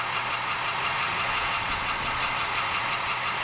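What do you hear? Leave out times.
Metal lathe running steadily with a brass workpiece turning in its chuck, a constant motor and spindle hum.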